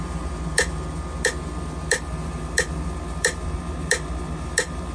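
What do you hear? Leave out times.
Online metronome set to 90 beats per minute, ticking from laptop speakers.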